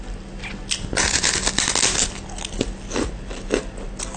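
A large white kerupuk cracker crunching as it is broken or bitten: a dense run of sharp crackles starting about a second in and lasting about a second, then a few softer crackles.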